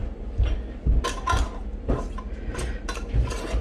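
Metal screw bands being turned finger-tight onto glass mason jars by hand: faint, irregular clicks and scrapes of the threads and metal on glass.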